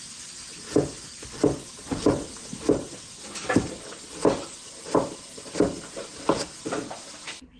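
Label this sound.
knife chopping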